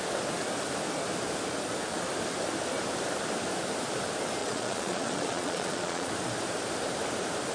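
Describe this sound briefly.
A shallow, rocky stream rushing steadily: an even, unbroken hiss of running water.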